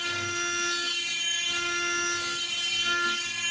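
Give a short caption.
CNC stone carving machine's spindle running steadily as its bit carves stone under a water coolant spray: a steady whine of several high tones.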